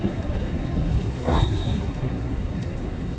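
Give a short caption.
Steady low mechanical drone of a running motor or engine.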